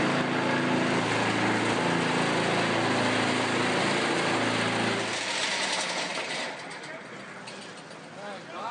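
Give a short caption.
Vibratory pile hammer driving a 37-foot steel sheet pile into silty sand.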